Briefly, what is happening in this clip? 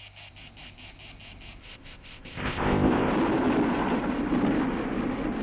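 High, fast and evenly pulsing cricket-like insect chirping runs steadily.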